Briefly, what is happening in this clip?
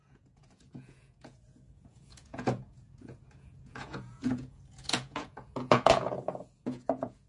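Hammer blows on a scrap-wood impact block and flathead screwdriver, knocking nailed wooden pieces loose from an oak chest panel. Dozens of sharp knocks come in irregular runs with short pauses.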